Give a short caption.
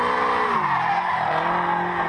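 Drift car engine revving up and down under throttle, with tyres squealing as the car slides.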